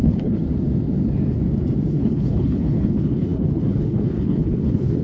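Steady low rumble of an Airbus A320 airliner cabin in flight, the airflow and jet engine noise heard from inside the cabin during the descent.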